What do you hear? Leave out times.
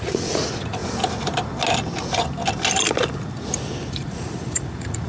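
Scattered light clicks, taps and small rattles of parts being handled, in a few short clusters over a faint steady low hum.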